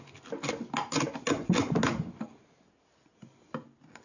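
Bench chisel paring and levering waste wood out of a half-lap joint cut at a knot: a quick run of sharp cracks and clicks as chips split away, a pause, then a few more clicks near the end.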